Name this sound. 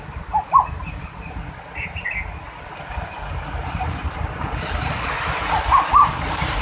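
jerry can filling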